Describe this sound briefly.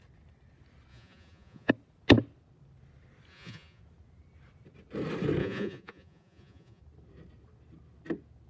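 Gloved hands working loose a bolted steel cover plate packed with frozen mud on a mini excavator's track frame.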